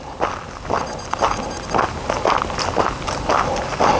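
Footsteps walking on a grassy dirt trail, about two steps a second.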